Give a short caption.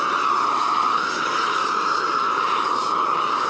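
Gas-fired weed-burner torch running, a steady jet-like rushing of its flame as it burns off dry weeds.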